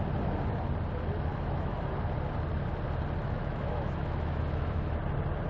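A steady low engine rumble, even and unbroken, with faint voices in the background.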